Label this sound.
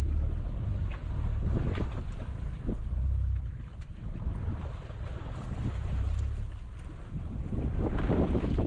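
wind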